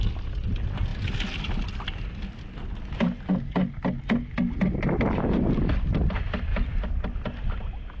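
Wind buffeting the microphone, with a run of quick knocks, about five a second, for roughly two seconds midway. These come from a clear plastic whitebait scoop being rapped against the rim of a plastic bucket to shake the catch out.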